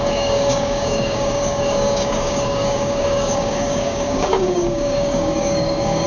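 Combine harvester running while cutting cereal, heard from inside the cab: a steady machine hum from the engine and threshing gear with a constant high whine on top.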